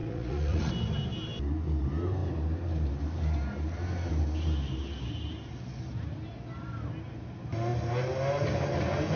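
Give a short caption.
Drag-racing car engines idling roughly and blipping at the line.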